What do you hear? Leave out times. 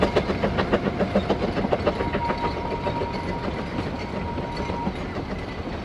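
Narrow-gauge saddle-tank steam locomotive working a train past.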